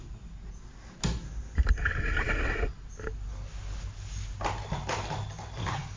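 One-handed bar clamp being set and squeezed onto a wooden strip: a knock about a second in, then a short clatter of about a second from the clamp, followed by lighter handling clicks.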